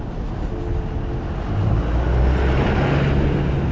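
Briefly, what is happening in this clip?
Outdoor street noise.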